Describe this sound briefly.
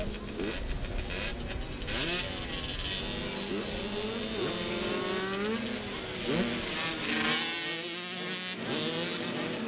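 Several small two-stroke 65 cc youth motocross bikes racing through a corner, their engines revving up and down over one another as they pass, with no let-up.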